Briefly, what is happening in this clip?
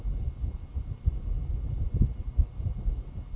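An uneven low rumble on the microphone with a faint steady high whine.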